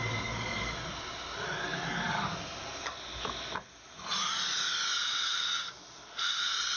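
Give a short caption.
CNC router's HSD 10 hp spindle milling 6061 aluminium plate with a double-spiral end mill, a steady machining whine over the hiss of the oil mister.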